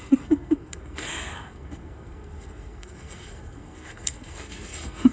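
A woman's soft nasal chuckle of three quick pulses, then a brief rustle of watercolour paper being slid and a few faint handling clicks, with a second short chuckle near the end.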